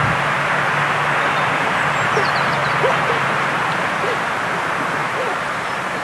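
Steady outdoor background hiss with a few faint high bird chirps about one and a half to two and a half seconds in.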